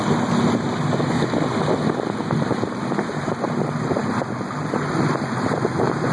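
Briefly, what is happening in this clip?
A boat motor hums steadily as the boat moves on the river, with wind buffeting the microphone and water splashing.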